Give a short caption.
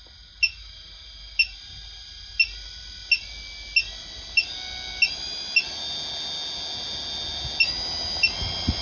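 12–24 V, 200 W DC spindle motor running faster as its supply voltage is stepped up from 4 V to 11 V.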